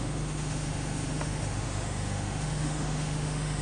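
Steady low machine hum of a food truck's onboard equipment, a constant drone with several low tones and no change in speed.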